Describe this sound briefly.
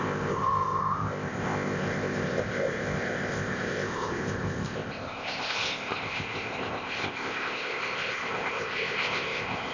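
Farm tractor diesel engines running hard under full load, dragging a weight-transfer pulling sled down a dirt track.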